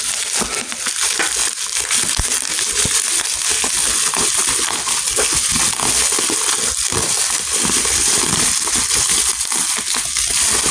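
Plastic bubble wrap being handled and pulled off a package, crinkling and crackling without a break.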